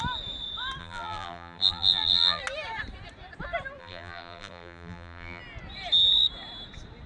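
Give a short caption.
Shouting voices of players and spectators around a beach handball court.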